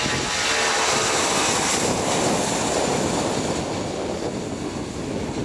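The four CFM56 turbofans of a China Airlines Airbus A340-300 at takeoff thrust, a loud jet roar that swells about half a second in as the airliner passes on its takeoff roll. A whine falls in pitch as it goes by, then the roar runs on steadily as it rotates.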